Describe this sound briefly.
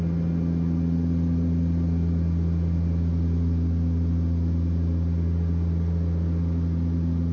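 Cabin noise of a de Havilland Canada DHC-6 Twin Otter's twin turboprops at climb power just after takeoff: a loud, steady low drone from the propellers and engines.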